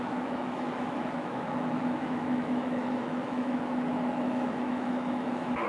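Steady indoor background noise with a constant low hum; the hum cuts out near the end.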